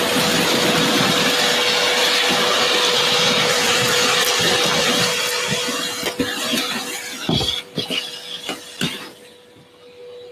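Vacuum cleaner running, its hose sucking sanding dust off a workbench cutting mat. The motor winds down about six and a half seconds in, and a couple of knocks follow.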